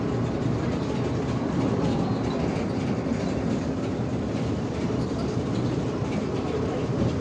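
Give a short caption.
Trolleybus driving along a city street, heard from inside near the driver's cab.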